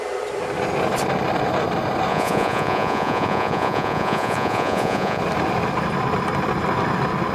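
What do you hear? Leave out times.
Gas forge burner running with a steady roar while a Damascus billet heats to forge-welding temperature.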